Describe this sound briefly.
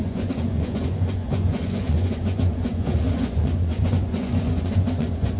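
A band of rope-tensioned snare drums drumming a fast, unbroken rhythm together.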